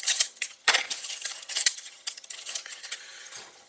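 Clear plastic kit bag crinkling as a sprue of plastic model parts is pulled out of it: irregular crackles, busiest in the first two seconds and thinning out later.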